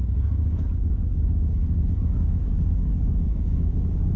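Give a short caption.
Side-by-side UTV engine running at low, steady revs as the machine crawls along a rough dirt trail, heard from inside the open cab.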